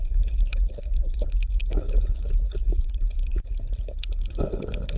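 Water sloshing and splashing, full of small irregular clicks, over a steady low rumble. It breaks off briefly about three and a half seconds in, then carries on with a slightly different texture.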